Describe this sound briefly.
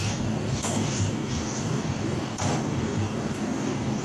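Meat cleaver chopping lamb on a round wooden chopping block.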